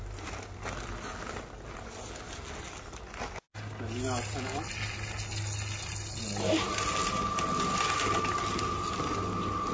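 Electric cement mixer running with broken rubble in its drum: a steady motor hum, joined by a steady higher whine about seven seconds in.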